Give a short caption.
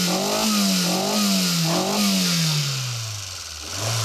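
Hyundai Santro Zip's 1.0-litre petrol engine revved several times by hand at the throttle and let back down.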